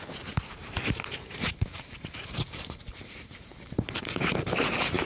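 Handling noise from a lavalier microphone as it is unclipped and tucked upside down inside a shirt collar: scattered clicks and scratchy fabric rustling picked up directly by the mic, busier toward the end.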